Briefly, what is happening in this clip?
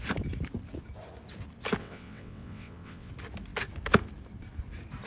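A wide flat hoof-trimming blade is pushed down through a donkey's thick, overgrown hoof on a wooden block, paring off slices of horn. It gives a low scraping crunch, broken by several sharp, irregular cracks as the blade chops through the horn.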